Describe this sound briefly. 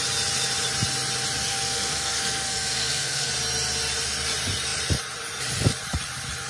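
Electric angle grinder with a thin cutting disc running at speed and grinding steel: a steady high motor whine that wavers slightly in pitch, under a harsh hissing scrape of the disc on the metal, with a few sharp clicks.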